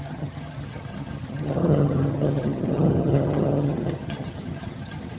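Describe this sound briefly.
Thunder rumbling over steady rain on a metal roof.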